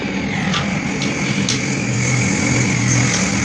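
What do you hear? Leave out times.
Handheld blowtorch burning with a steady hiss while solder is worked onto a radiator, with scattered light metallic ticks and taps.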